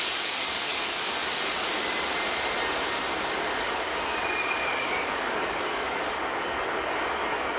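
Hitachi Intercity Express Train approaching along the platform: a steady rushing rumble of the moving train, with a faint thin squeal from the wheels about halfway through.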